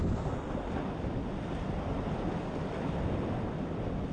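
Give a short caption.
Sea waves breaking and washing against rocky shoreline, with wind buffeting the microphone.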